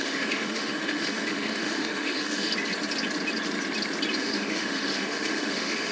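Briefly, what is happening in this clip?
Water trickling and dripping into a sump pump crock as it fills, a quiet steady sound, the level rising toward the float of the raised backup sump pump.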